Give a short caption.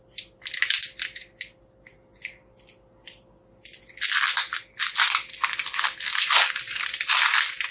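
Foil wrapper of a Pokémon card booster pack crinkling and tearing as it is opened by hand.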